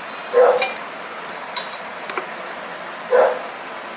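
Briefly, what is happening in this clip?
A dog barking.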